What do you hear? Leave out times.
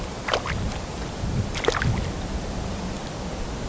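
Lake water lapping, with irregular small splashes and clicks over a low rumble of wind.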